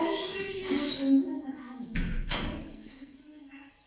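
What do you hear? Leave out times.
Muffled, indistinct voices from another room.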